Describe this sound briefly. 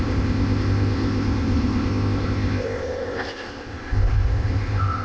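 Heavy diesel dump truck engines running, swelling under throttle several times.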